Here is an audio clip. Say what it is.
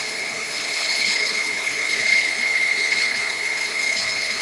Sound effects > Objects / House appliances
TOOLPowr-Distant Sander Sanding Nicholas Judy TDC
A sander sanding in distance.
ambience, distance, sand, sander